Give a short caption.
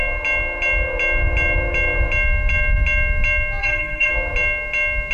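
Level-crossing warning bell ringing steadily in rapid, even strokes.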